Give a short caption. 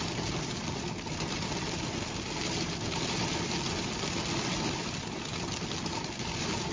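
Heavy rain pelting the car's roof and windows, a steady dense patter heard from inside the car over the engine and road noise.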